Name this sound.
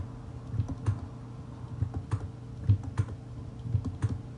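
computer mouse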